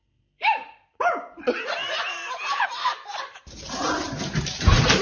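A husky puppy gives short, high, pitched howls mixed with a man's laughter. About three and a half seconds in, a noisier stretch starts, with a thump a second later.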